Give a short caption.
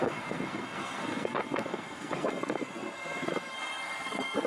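ScotRail Class 385 electric multiple unit approaching along the platform, a thin steady electric whine under gusty wind buffeting the microphone.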